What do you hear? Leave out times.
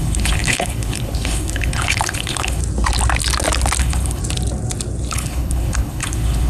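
Lumps of dry yellow clay being crushed by hand in a basin of water: irregular crisp crackles and crunches as they crumble, with wet squishing and sloshing of the muddy slurry.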